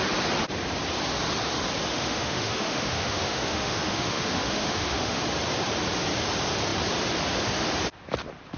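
Waterfall rushing: a loud, steady wash of falling water. It cuts off abruptly near the end, leaving a much quieter background with a few faint knocks.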